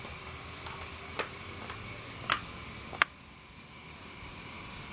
Tainan century-old wooden clogs store府城木屐百年老店 - Walking with wooden clogs
Customer walking with wooden clogs. 木屐踩踏聲